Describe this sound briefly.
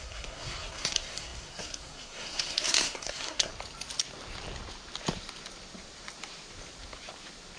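Metal climbing and rigging hardware clinking, with scattered knocks and rustles as a roped log section is handled up in the tree.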